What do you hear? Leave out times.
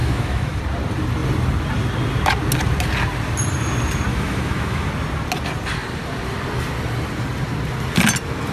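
Steady low rumble of street traffic, with light clicks and taps of metal tongs against a plastic bowl and the tray as shredded coconut is picked up and laid out.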